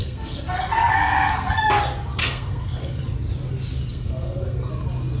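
A rooster crowing once, about a second in, for over a second, followed by a sharp click. Small birds chirp throughout, over a steady low hum.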